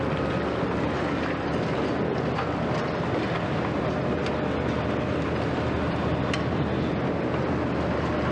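Heavy demolition excavators' diesel engines running in a steady rumbling din, with occasional sharp knocks of concrete debris breaking and falling, the loudest about six and a half seconds in.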